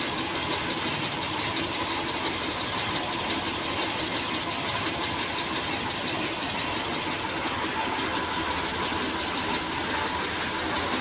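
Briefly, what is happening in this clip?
Computerised circular sock knitting machines running steadily: a dense, fast, even mechanical clatter with a faint steady whine.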